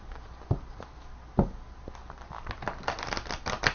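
Large tarot cards being handled and shuffled: two soft knocks, then from near the three-second mark a quick run of card clicks and flicks as the deck is split and riffled.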